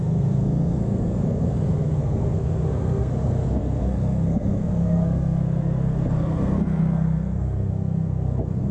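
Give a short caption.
Motor vehicle engines running on a wet road, their pitch rising and falling as they pass, over a steady low rumble.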